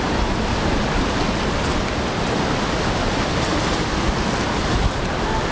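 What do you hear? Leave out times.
Sea surf washing and breaking on a rocky shore and against a concrete platform, a steady loud wash of water, with wind on the microphone.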